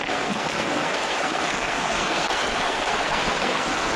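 Shallow river running over a stony bed: a steady rush of water, with a few faint clicks mixed in.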